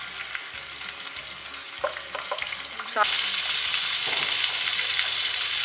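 Fish fillets sizzling as they fry flesh side down in hot ghee in a cast-iron skillet, the sizzle growing louder about two and a half seconds in. A few short squeaks sound just before it swells.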